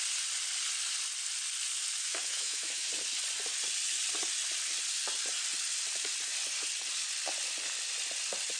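Kitchen tap running in a steady stream onto cut potatoes in a large pan as a hand swishes them around to rinse them. From about two and a half seconds in, the potato chunks knock and splash against each other and the pan.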